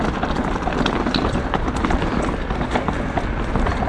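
Loose stones crunching and clicking in quick, irregular succession during fast movement along a stony dirt trail, over a steady low wind rumble on the microphone.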